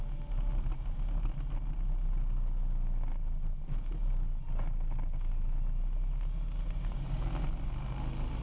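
Harley-Davidson Street Glide's V-twin engine running under way, a steady low rumble mixed with wind buffeting behind the windshield.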